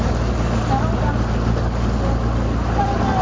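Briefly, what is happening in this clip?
A ferry's engine running with a steady low drone, over the rushing, churning water of the propeller wash behind the stern.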